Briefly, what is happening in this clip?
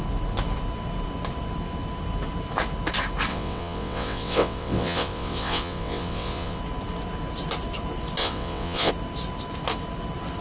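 Rigid plastic toploaders holding trading cards clicking and clacking against one another as a stack of them is handled and shuffled, in irregular sharp taps.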